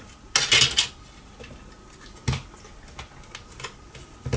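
Plastic housing parts of a Honeywell CM907 programmer clicking and clattering as they are handled and pulled apart. A cluster of clatter comes about half a second in, then single knocks about halfway through and near the end.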